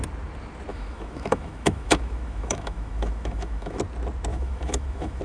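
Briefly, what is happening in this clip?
A screwdriver turning a screw out of a Mitsubishi 3000GT's plastic dashboard: scattered small clicks and scrapes of metal on plastic.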